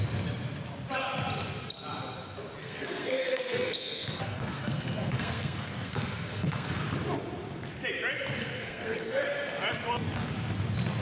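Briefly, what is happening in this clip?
Live basketball game in an indoor gym: sneakers squeaking on the hardwood floor, the ball bouncing, and players calling out to each other.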